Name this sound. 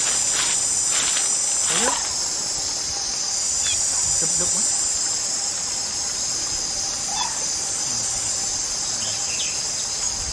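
insects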